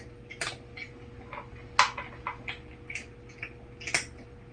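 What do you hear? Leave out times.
Cat crunching dry dog kibble at the tray of a gumball-machine-style food dispenser.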